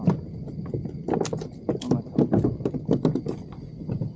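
A small bluefish flapping against a plastic kayak as it is handled, an irregular rapid run of knocks and slaps.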